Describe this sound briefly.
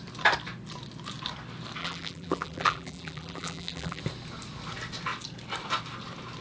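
A corgi gnawing on a raw meaty bone: irregular crunches and clicks of teeth working the bone.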